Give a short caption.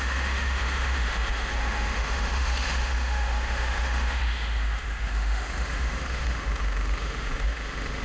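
Kart engine heard on board during a lap.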